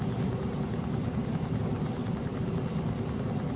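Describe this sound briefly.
Steady low rumbling hum with a few faint constant tones over it, unchanging throughout, with no distinct events.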